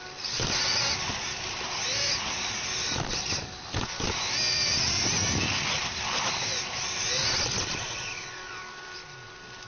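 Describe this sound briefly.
Onboard sound of an Xray XB2 2WD electric off-road buggy with a 13.5-turn stock brushless motor at speed: the motor and drivetrain whine rises and falls with the throttle, broken by many sharp knocks of the chassis hitting the track.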